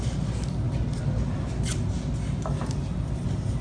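Masking tape being peeled off the roll and torn, a few short crackling rips, over a steady low room hum.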